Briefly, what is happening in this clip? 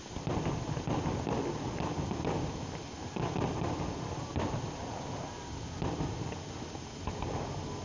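Aerial fireworks shells bursting: about twenty sharp bangs at irregular intervals, some in quick clusters, over a low rumble.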